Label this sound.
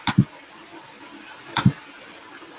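computer mouse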